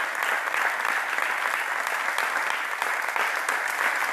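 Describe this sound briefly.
Audience clapping steadily.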